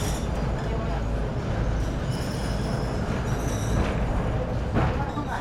lisbon, calcada do lavra - cable car
people waiting for departure. almost 100y old tram climbs up this very steeply part of the street.